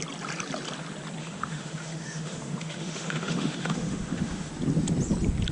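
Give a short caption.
Paddle strokes in calm water from a stand-up paddleboard: splashes and small dripping plops as the blade enters and lifts out.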